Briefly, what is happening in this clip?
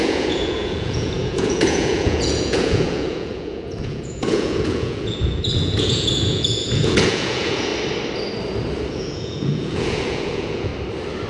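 Squash play: the ball struck by rackets and smacking off the court walls in repeated sharp hits, with short high squeaks of court shoes on the wooden floor, over a steady background hum.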